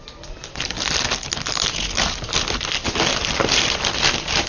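White plastic courier mailer bag crinkling and rustling as it is handled and a boxed toy is pulled out of it. The crackling starts about a second in and comes in irregular bursts, the sharpest about two seconds in.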